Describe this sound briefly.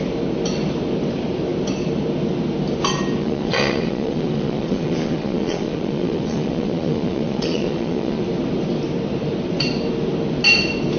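Spoons and forks clinking against plates while eating: scattered sharp clinks with brief ringing, a few louder than the rest, over a steady low hum.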